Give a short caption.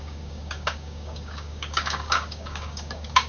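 Hands handling a die-cast metal toy car, a 1:24 Chevy K5 Blazer, picking at tape stuck on its door.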